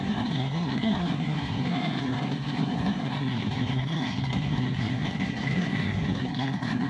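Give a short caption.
Classic car engines driving slowly out of a car park at low revs, with a loud, steady rumbling exhaust.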